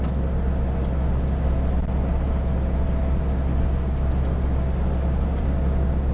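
Steady, deep drone of a truck's engine and tyres at motorway speed, heard inside the cab, with one sharp tick near the end.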